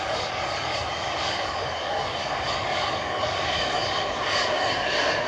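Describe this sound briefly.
Saab 37 Viggen's Volvo RM8 turbofan running at taxi power.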